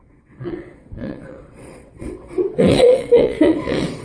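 Girls laughing: faint snickers at first, then laughter breaking out about three seconds in as quick, breathy, repeated bursts.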